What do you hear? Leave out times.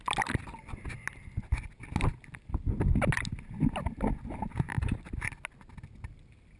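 Water splashing and gurgling around a waterproof camera as it is dipped below the surface, with irregular knocks and scrapes of handling on the housing.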